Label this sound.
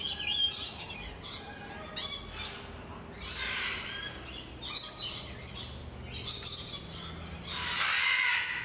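lorikeet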